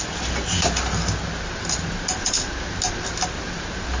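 Scattered sharp plastic clicks and ticks, a handful of them, as a small screwdriver and fingers secure the cable clamp over the wiring terminals of a Nest Heatlink.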